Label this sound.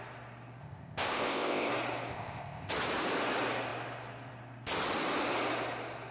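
handgun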